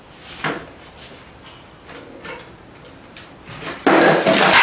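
Light knocks of pine boards being handled on a wooden workbench, then about four seconds in a loud clatter as a board topples and falls onto the bench and the other boards.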